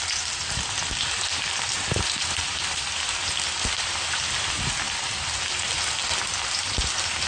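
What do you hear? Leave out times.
Sliced onions frying in hot refined oil in a kadhai: a steady sizzle with fine crackles throughout.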